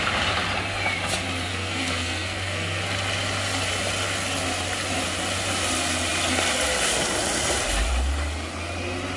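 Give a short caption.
Heavy diesel earthmoving machinery working: a steady low engine drone that swells now and then, with wavering higher squeals over it and a couple of sharp knocks.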